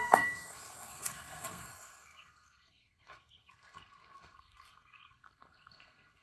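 Two sharp metal clanks with a short ringing tone, a metal camp cook pot knocking against its small camp stove as it is lifted off, followed by a couple of lighter clinks.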